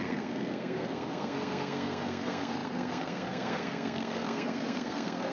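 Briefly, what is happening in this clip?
Several go-kart engines running together on the track, a steady, unbroken buzzing drone.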